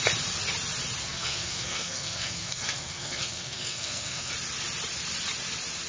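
Oil and spice masala sizzling hard in a hot steel kadai, a loud steady hiss, with light clicks of a metal spatula scraping the pan and oil spattering as it is stirred. The sizzle drops off sharply near the end.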